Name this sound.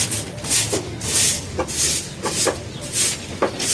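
rooster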